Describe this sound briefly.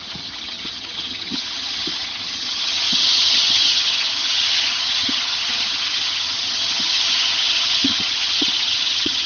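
Chopped tomatoes sizzling in hot ghee with browned onions in a large metal cooking pot.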